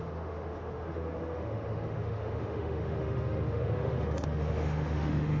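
An engine running with a steady low hum that slowly grows louder, with a couple of light clicks near the end.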